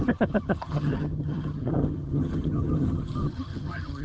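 A man laughing in a quick run of short bursts, then wind buffeting the microphone with a low rumble.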